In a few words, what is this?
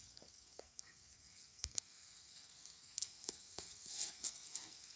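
leaves rustling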